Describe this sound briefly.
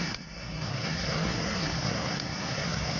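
Two large electric floor fans blowing into a big firewood fire: a steady rush of air and flame over a low motor hum. A couple of sharp pops cut through.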